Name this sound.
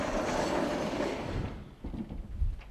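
sliding chalkboard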